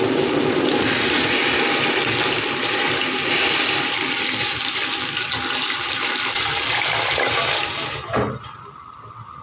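Water poured from a jug into a steel pot of chicken pieces, splashing as the pot fills; the pouring stops about eight seconds in.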